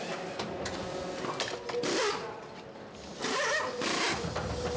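Pneumatic wheel guns rattling in several short bursts as they spin wheel nuts off and on during a race car's tyre change.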